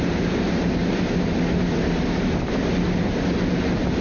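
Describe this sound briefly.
Wind rushing over and buffeting the microphone on a car ferry's open upper deck at sea, over a steady low hum from the ship.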